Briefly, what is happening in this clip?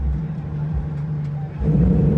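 Heavy truck's diesel engine heard from inside the cab as the truck drives.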